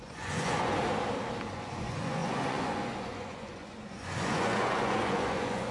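Rebuilt 350 cubic-inch Chevrolet V8 revved twice from idle, about four seconds apart, each rev rising quickly and then slowly dying back down.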